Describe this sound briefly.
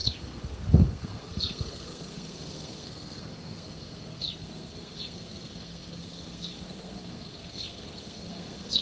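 Outdoor ambience with birds giving short high chirps now and then.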